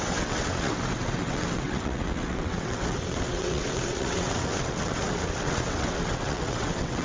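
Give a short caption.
Steady wind rushing over the camera microphone of a motorcycle at road speed.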